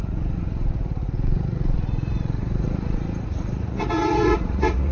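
Motorcycle running at low speed on a rough dirt road, a steady low rumble. About four seconds in, a vehicle horn honks: one half-second toot, then a few quick short toots.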